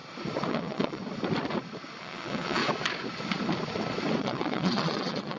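Wind buffeting the microphone in uneven gusts.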